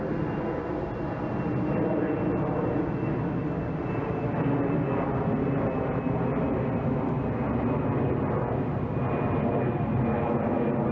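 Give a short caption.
Airbus A320-214's twin CFM56-5B turbofan engines running at climb power as the airliner passes overhead just after take-off: a steady loud jet roar with a thin high whine that slowly falls in pitch.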